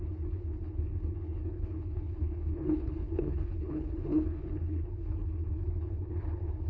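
Chevrolet small-block V8 of a C4 Corvette running at idle with a steady low rumble, heard from inside the cabin, with a few short knocks between about two and four seconds in.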